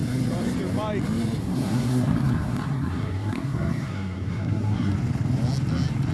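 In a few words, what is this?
dirt bikes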